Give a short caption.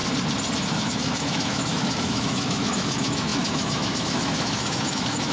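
Tractor engine running steadily while pulling a round baler through the hay.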